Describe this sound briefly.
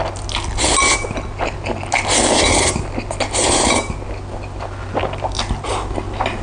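Close-miked eating: chewing and crunching with many small clicks.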